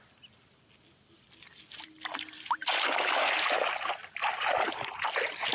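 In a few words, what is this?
water splashing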